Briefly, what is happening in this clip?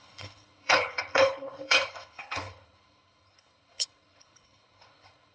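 Kitchen handling sounds as kunafa dough is spread by hand into a metal non-stick tube pan.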